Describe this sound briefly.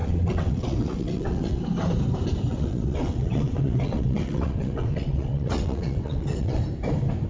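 Kansas City Southern de México freight train's open-top cars rolling past in a steady rumble, the wheels clicking irregularly over rail joints.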